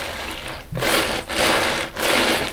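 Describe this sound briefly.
Hands squeezing and pressing two soaked cellulose car-wash sponges in a tub of soapy water.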